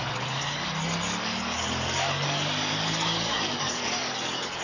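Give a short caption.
Street traffic noise with a motor vehicle accelerating past.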